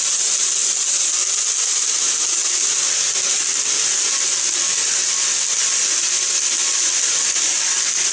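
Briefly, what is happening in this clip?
N-gauge model electric train running along the track: a steady, high-pitched rushing whir of its motor and wheels.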